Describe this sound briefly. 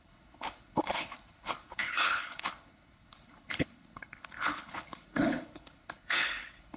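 Slime being squeezed out of a toy tube, stretched and kneaded by hand: irregular sticky crackling and short tearing sounds, with a few sharper pops scattered through.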